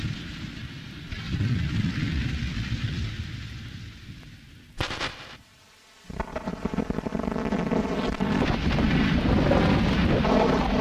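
Abstract optical-film soundtrack of rumbling noise, like distant thunder, that fades away, broken by a sharp crackle a little before the middle. After about a second of near quiet, a denser rumble with a buzzing hum comes in and builds towards the end.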